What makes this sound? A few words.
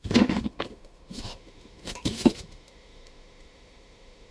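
hand plane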